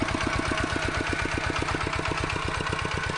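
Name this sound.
tractor engine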